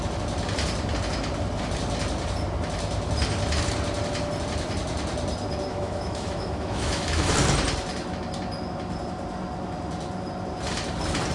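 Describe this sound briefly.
Scania K94UB city bus heard on board while under way: its Scania DC9 nine-litre six-cylinder diesel and driveline running with a steady low rumble and a steady whine.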